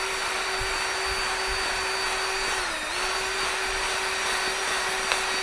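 Cordless drill with a paddle mixer running steadily, stirring smoothing paste in a small plastic tub. Its whine dips briefly in pitch about two and a half seconds in, as the motor slows under load.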